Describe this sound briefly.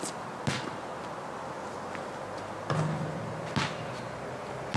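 Basketball bouncing on an asphalt court.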